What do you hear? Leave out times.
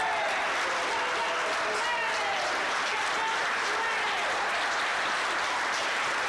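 A room of dinner guests applauding, steady clapping with no break.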